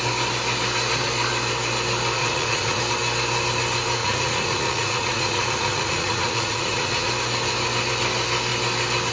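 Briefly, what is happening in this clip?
Steady mechanical hum at an even level throughout.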